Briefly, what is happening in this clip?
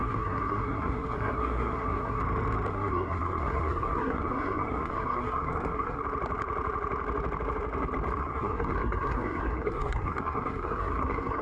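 KTM off-road motorcycle engine running steadily while the bike rides along a dirt trail.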